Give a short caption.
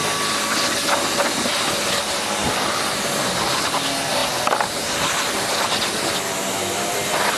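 Pressure washer spraying water in a steady hiss.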